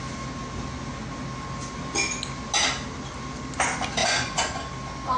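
Dishes and utensils clinking and knocking on a kitchen counter: about six short, sharp clinks, some briefly ringing, scattered through the second half.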